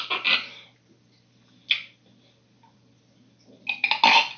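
A man making gagging, hacking retch noises in imitation of a cat coughing up a hairball, in short bursts: a few at the start, one about two seconds in and a loud run near the end. It is heard through a TV's speaker.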